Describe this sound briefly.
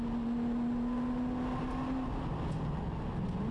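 Nissan GT-R R35 race car's twin-turbo V6 heard from inside the cockpit, running hard through a lap. Its pitch climbs steadily and drops sharply at two upshifts, with lower dips where the car slows for corners.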